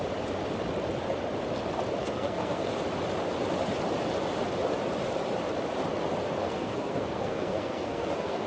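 Steady rush of flowing river water, an even hiss strongest in the lower-middle range.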